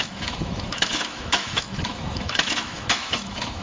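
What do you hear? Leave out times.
Steel chain-making machinery running.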